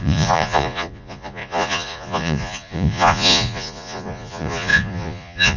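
A bunch of keys jangling and clicking against a door's brass cylinder lock as a key is found and fitted into it, in irregular short rattles.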